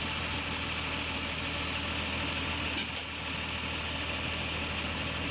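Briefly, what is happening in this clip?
Heavy military trucks' engines idling and running, a steady mechanical drone that changes abruptly several times where separate clips are cut together.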